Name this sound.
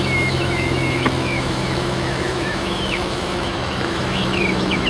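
bird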